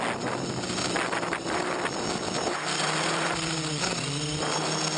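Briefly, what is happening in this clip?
Gaui 500X quadcopter's electric motors and propellers running in flight, with wind noise on the onboard microphone.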